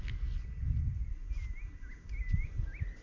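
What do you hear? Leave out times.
Wind gusting on the microphone, with small birds chirping in many short, quick notes.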